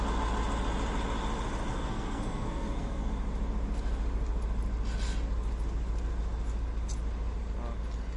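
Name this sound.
train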